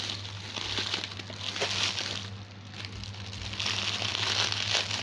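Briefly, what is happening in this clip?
Thick bubble wrap crinkling and rustling as it is handled and pulled off a parcel, in several uneven swells with small crackles.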